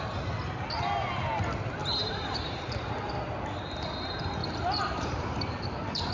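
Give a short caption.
A basketball bouncing and being dribbled on a hardwood gym floor, over the indistinct chatter of players and spectators in a large, echoing hall. Brief high squeaks come several times, the kind made by sneakers on the court.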